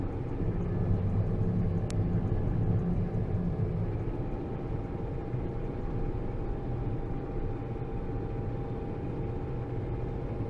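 Tractor engine running steadily under load as it pulls a round baler picking up a straw windrow, heard from the cab, with a thin steady whine and a single sharp click about one and a half seconds in.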